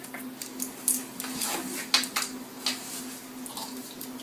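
Plastic Lego bricks being handled and pressed together: a scatter of faint, irregular small clicks and rattles, over a steady low hum.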